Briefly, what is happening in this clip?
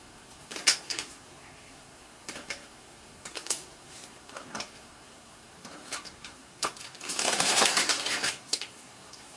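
Metal elevator push-button inserts (HM25 fixtures) being handled and fitted back into an aluminium panel frame: scattered clicks and light clinks of metal parts.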